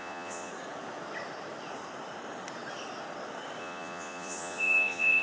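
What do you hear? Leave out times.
Racket-tailed drongo calling.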